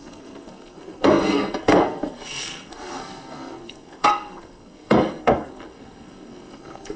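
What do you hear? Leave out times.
Plates and forks clinking and knocking: half a dozen separate sharp knocks.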